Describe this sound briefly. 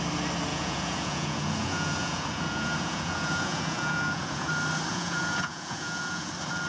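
Sakai SV526DF padfoot vibratory roller's diesel engine running steadily.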